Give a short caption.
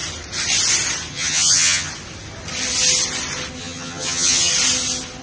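A broom sweeping gritty volcanic ash across a tiled floor.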